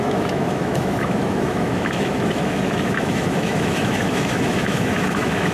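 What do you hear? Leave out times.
Steady low rumble of a car running, heard from inside the car, with faint scattered ticks.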